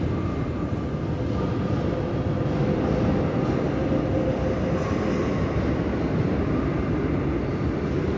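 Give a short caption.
Madrid Metro trains in an underground station: a steady rumble and hum, with a faint whine that comes and goes.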